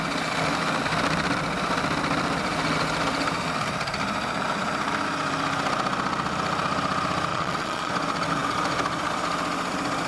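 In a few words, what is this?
power drill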